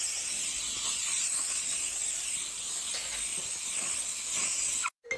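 Aerosol spray can hissing in one long continuous spray that cuts off suddenly about five seconds in.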